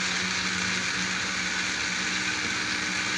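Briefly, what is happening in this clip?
Countertop blender motor running steadily, whirring as it blends mango pieces and milk in a glass jug.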